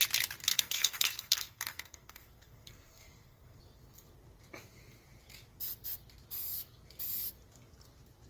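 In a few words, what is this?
spray paint can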